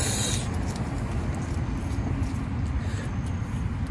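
A small McDonald's dipping-sauce container being torn and peeled open by hand: a short tearing hiss about half a second long at the start, then faint crinkling and ticks. A low steady rumble lies underneath throughout.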